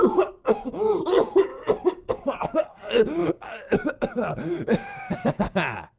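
A man's voice making wordless coughing and spluttering noises in short, choppy bursts, breaking off about five and a half seconds in. After a second of silence, a sudden loud hit starts near the end and fades away.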